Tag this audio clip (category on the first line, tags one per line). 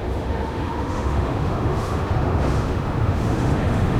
Soundscapes > Indoors
ambience
filed
interior
recording
train
underground